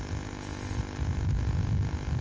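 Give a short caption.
Wind buffeting a camcorder microphone.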